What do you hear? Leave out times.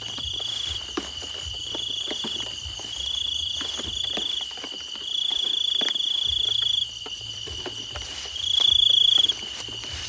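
Crickets and other night insects calling in a field: a steady high trill throughout.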